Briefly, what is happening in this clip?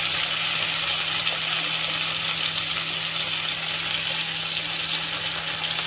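Blended spice paste of chilies, garlic and shallots sizzling in hot oil as it is sautéed, with a spoon stirring and now and then knocking against the pan.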